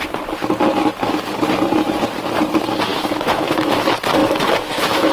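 Footsteps crunching and scuffing in snow, irregular and continuous, as a man walks carrying a heavy log.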